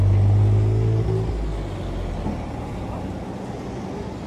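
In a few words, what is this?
motor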